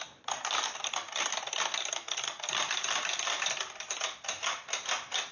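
Plastic handles of a Hydro Strike water game being worked rapidly by two players, a fast, irregular clatter of plastic clicks.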